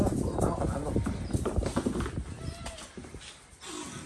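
Goat kids bleating, with hooves clattering on a concrete walkway; loudest at first and dying away in the second half.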